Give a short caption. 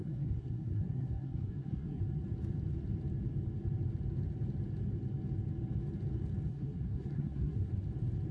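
Boeing 747 turbofan engines at takeoff thrust heard from inside the cabin during the takeoff roll and liftoff: a loud, steady low rumble with a fan whine held at a steady pitch.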